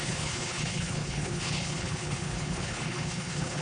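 Mazak Integrex 300 IV S CNC lathe running, its spindle and 10-inch three-jaw chuck turning a metal disc with a steady machine hum. A brief faint hiss comes about one and a half seconds in.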